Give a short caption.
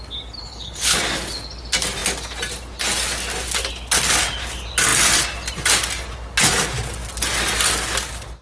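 Steel shovel digging into a sand pile and tipping sand into a metal wheelbarrow.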